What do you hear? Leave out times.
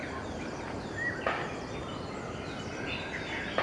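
Birds calling.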